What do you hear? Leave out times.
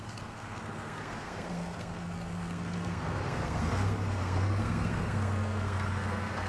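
Bicycle rolling on wet pavement on studded tires, a steady crackling tyre hiss with a low hum that shifts in pitch as speed changes, mixed with wind on the microphone.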